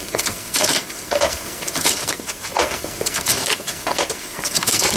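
Irregular metal clicks and rattles as compute node blades are unlatched and slid out of their slots in an SGI Altix 4700 rack chassis.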